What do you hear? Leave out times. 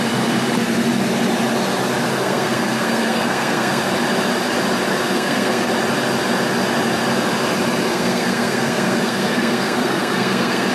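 Steady machine and air-handling hum of a semiconductor fab: an even rush of moving air with several steady hum tones layered in, unchanging apart from small shifts in level.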